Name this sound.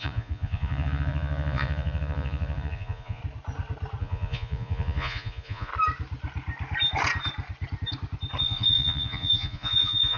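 motorcycle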